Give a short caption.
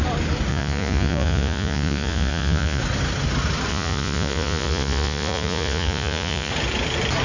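Busy outdoor dining-street ambience: a steady low rumble under the chatter of people at the tables.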